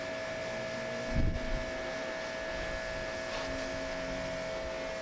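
A steady motor drone with a constant whining tone, from a machine running near the shop that has been called extra noise, perhaps a neighbour cleaning his trailer. A single low thump comes about one and a half seconds in.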